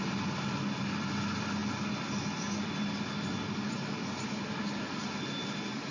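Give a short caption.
Florida East Coast Railway freight cars rolling past over a road crossing, heard from inside a car: a steady rumble that slowly fades.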